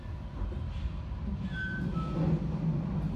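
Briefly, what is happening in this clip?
Passenger train running at speed, with the steady low rumble of the coach's wheels on the track.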